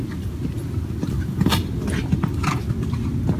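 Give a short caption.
Horse cantering over sand arena footing: irregular muffled hoofbeats and scattered thuds, over a steady low rumble.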